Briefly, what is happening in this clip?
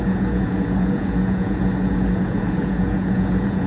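Steady machine hum with a low drone and an even hiss, unchanging throughout.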